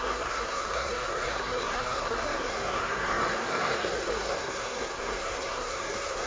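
Hair dryer fitted with a diffuser, blowing steadily as it dries curly hair, briefly a little louder about halfway through.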